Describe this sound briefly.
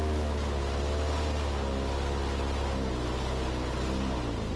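Airboat engine and propeller running loud, the engine speed rising and falling again and again as the throttle is worked.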